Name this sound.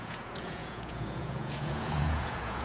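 vehicle engine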